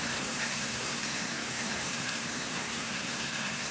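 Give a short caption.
Torrential downpour: a dense, steady hiss of heavy rain hitting the ground, with many fine drop ticks.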